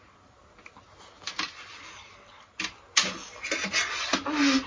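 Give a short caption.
Close-up eating sounds of noodles: a run of sharp mouth clicks, smacks and slurps while chewing.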